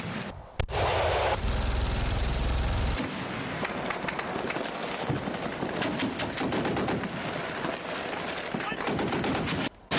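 Rapid gunfire in long bursts of closely spaced shots, after a loud rumbling noise over the first two seconds.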